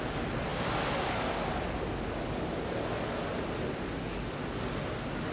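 Steady rushing of wind and surf on an open sandy beach, with wind buffeting the microphone as a low rumble; the noise swells and eases slowly.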